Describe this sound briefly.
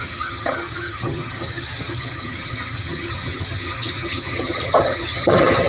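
Shallots, garlic and curry leaves sizzling in hot oil in an aluminium kadai, frying toward a light brown.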